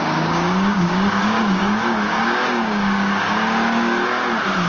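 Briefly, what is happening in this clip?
Diesel Mercedes-Benz sedans doing burnouts: the engines are held at high revs while the rear tyres spin and squeal.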